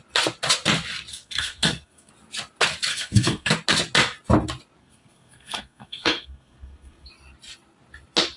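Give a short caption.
Tarot cards being handled on a cloth-covered table.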